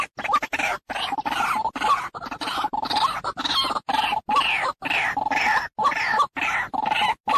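Female white-breasted waterhen giving its harsh, repeated croaking 'kru-ak' calls, about two a second, with no break.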